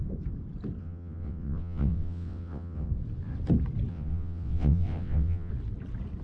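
Wind buffeting the microphone in a steady low rumble, with choppy sea water slapping and splashing against a kayak's hull several times, the sharpest slap about three and a half seconds in.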